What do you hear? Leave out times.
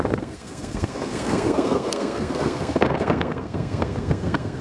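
Wind buffeting the camera microphone as it rides down a snow run at speed, mixed with the rough scrape of a snowboard on packed snow.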